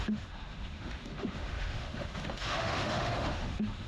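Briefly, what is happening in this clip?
Water splashing and sloshing around a wooden fishing boat in three surges, with a few short knocks, over a steady low rumble.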